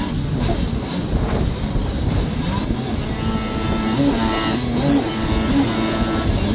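Yamaha WaveBlaster personal watercraft's two-stroke engine running hard at race speed, with wind and water spray rushing over the onboard microphone as the craft crosses choppy wakes. The engine note rises and falls around the middle as the throttle changes.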